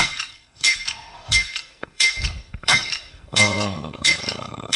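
Eight sharp, metallic clinks, evenly spaced about two-thirds of a second apart, each ringing briefly at the same pitch. A short, wavering pitched sound joins in about three and a half seconds in.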